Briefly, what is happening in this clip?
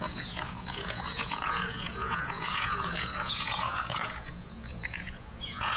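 Metal spoon stirring a sweetened drink mixture in a glass bowl, scraping and clinking irregularly against the glass, with the liquid swishing.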